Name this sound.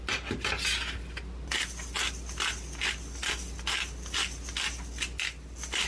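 grinder, knife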